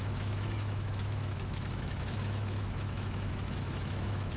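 1974 Ford F-350's 390 V8 idling steadily on its first run in years. It has an exhaust manifold leak that a helper calls serious.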